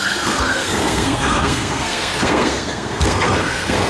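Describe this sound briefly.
Electric RC short course trucks racing, their brushless motors whining up and down in short bursts over steady tyre and chassis noise.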